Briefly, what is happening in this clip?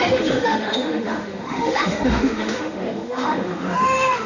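Children playing, with excited high-pitched calls over a mix of children's and adults' chatter in a large hall.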